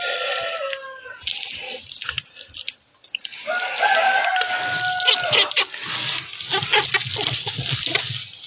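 A rooster crows twice, once right at the start and again about three and a half seconds in. Each crow is a held call that drops in pitch at the end. Between and under them come light rustling and crackling of straw in a rabbit nest box.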